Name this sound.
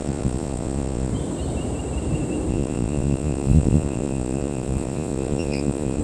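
ambience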